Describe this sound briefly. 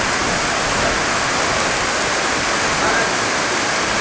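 Heavy thunderstorm rain pouring down on a parking lot: a loud, steady, dense hiss of downpour.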